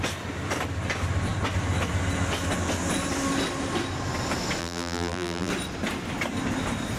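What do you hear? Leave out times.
Amtrak Downeaster passenger train pulling out behind GE P42DC diesel locomotives.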